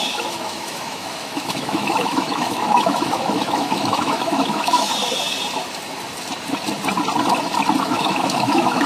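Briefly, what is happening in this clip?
Underwater water ambience.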